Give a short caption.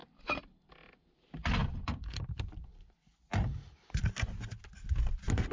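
Knocks, thuds and clatter of a tin can and campervan cupboard doors being handled.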